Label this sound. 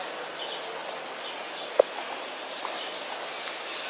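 birds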